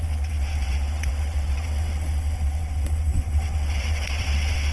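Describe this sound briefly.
A car driving on a rain-soaked road, heard from inside the cabin: a steady low rumble of engine and road noise under the hiss of tyres on wet tarmac and rain.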